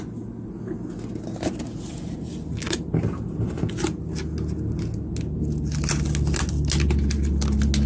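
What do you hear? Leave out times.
Paper envelope and plastic photocard sleeves being handled and opened by hand: irregular rustling, crinkling and tearing of paper and plastic.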